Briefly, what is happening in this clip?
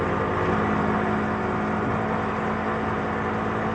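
Speedboat engine running steadily at speed while towing a banana boat, over the continuous rush of its churning wake.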